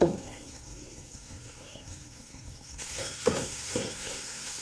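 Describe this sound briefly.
Yoghurt-marinated chicken pieces frying in a non-stick pan over a raised flame while a wooden spatula scrapes and stirs them, cooking off the last of the liquid so the masala dries.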